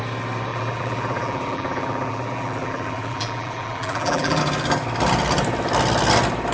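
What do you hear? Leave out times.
Hand chisel cutting a long wooden spindle spinning on a wood lathe: a steady rasping scrape of tool on wood.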